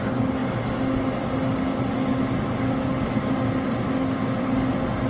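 Desktop PC running under full load, its cooling fans and AIO liquid cooler giving a steady whir with a low hum that wavers in and out.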